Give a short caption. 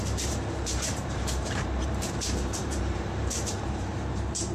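A freshly caught tuna thrashing on the boat deck.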